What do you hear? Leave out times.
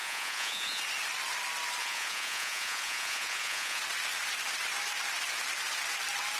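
Studio audience applauding steadily.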